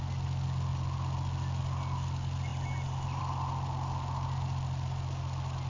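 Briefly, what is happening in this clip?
Sharp-tailed grouse calling on a lek.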